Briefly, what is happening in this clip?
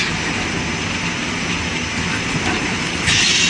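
Automatic L-bar sealer and shrink-wrap packing machine for jumbo tissue rolls running with a steady mechanical hum.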